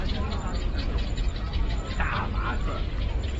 羅東林業文化園區, Luodong Township - birdsong
in the Park, Tourist, The sound of birdsong, Trains traveling through
28 July 2014, ~11:00